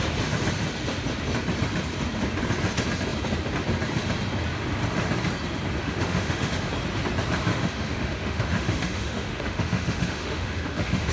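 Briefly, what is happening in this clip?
Loaded coal train's hopper cars rolling past close by: steady wheel-on-rail noise with a rapid run of clicks as the wheels cross rail joints.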